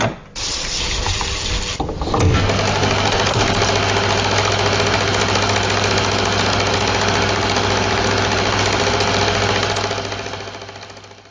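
A few clicks as a plug goes in, then a vintage reel-to-reel film projector starting and running: a fast, even clatter of its mechanism over a steady low hum, fading out near the end.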